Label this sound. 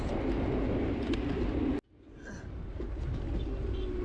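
wind noise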